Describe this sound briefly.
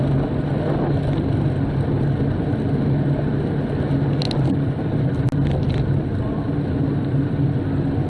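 Wind rushing over a bike-mounted camera's microphone with the hum of road-bike tyres rolling on tarmac, as the rider coasts and slows.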